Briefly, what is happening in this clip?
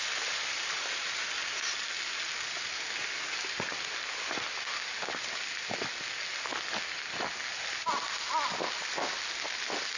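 Pieces of meat sizzling in a small frying pan over a campfire: a steady high hiss.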